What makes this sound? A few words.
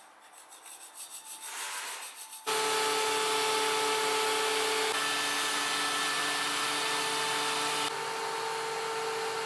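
woodworking machine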